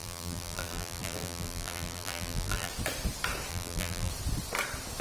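Close-up eating sounds of chicken adobo being eaten by hand: chewing and lip-smacking, with a series of short sharp clicks and smacks over a low rumble.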